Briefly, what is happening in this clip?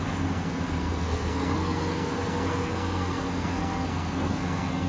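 Hitachi hydraulic excavator's diesel engine running steadily under load.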